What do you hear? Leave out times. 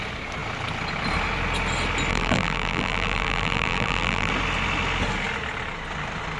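Zetor Proxima 90 Plus tractor's diesel engine running steadily as it skids logs.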